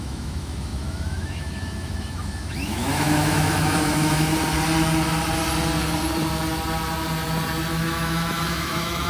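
A delivery drone's rotors spin up with a rising whine about two and a half seconds in, then run at a steady pitched hum over a low background rumble.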